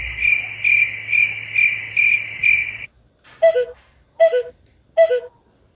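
Crickets chirping: a steady high trill that pulses about twice a second over a low hum, cut off abruptly about three seconds in. After it come three short, loud sounds, evenly spaced under a second apart, each dropping from one pitch to a lower one.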